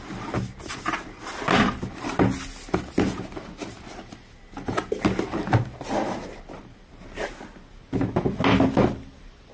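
Cardboard product box being handled, lifted and turned over on a desk: rubbing and scraping with irregular knocks, the loudest about a second in and a cluster of sharp knocks about eight seconds in.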